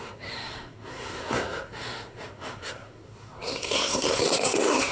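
A person slurping noodles off a spoon: a few faint mouth noises, then a long, loud slurp beginning about three and a half seconds in.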